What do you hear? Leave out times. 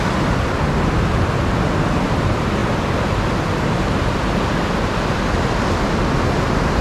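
Sea surf breaking and washing up a sandy beach among rocks.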